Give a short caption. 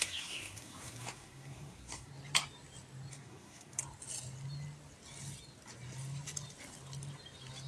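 Outdoor garden sounds.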